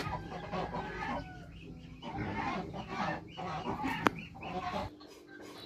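Chickens clucking, with a couple of sharp clicks; the sound thins out about four and a half seconds in.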